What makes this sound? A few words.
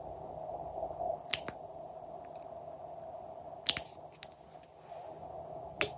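lip gloss cap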